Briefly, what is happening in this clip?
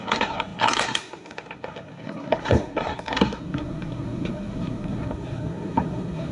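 Plastic food containers and lids handled on a countertop.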